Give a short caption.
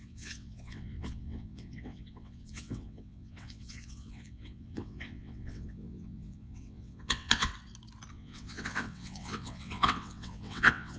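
Close-up mouth sounds of a person chewing and crunching edible clay chalk.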